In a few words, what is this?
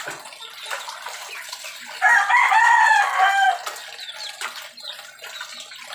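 rooster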